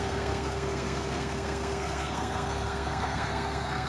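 Flatbed tow truck's engine idling steadily, with a constant hum running through it.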